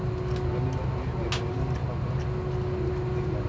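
Steady low drone of an Airbus A330-900neo airliner cabin, with a constant hum tone over it and a sharp click about one and a half seconds in.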